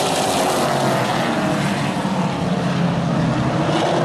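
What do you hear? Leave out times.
Super late model stock cars racing on a short oval, several V8 engines running together, their pitch rising and falling as the cars pass and work through the turns.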